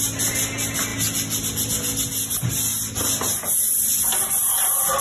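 Quick, repeated rubbing strokes made by hand against a surface. They get louder and hissier about two-thirds of the way in.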